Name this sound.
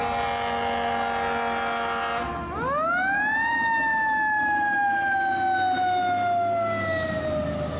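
fire engine siren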